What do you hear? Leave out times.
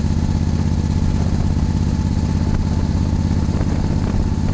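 Motorcycle engine running steadily while riding along an open road.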